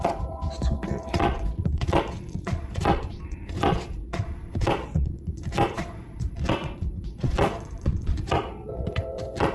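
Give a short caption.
Chef's knife slicing a cucumber into thin rounds on a plastic cutting board.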